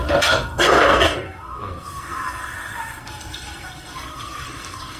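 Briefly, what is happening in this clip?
A faint wailing siren.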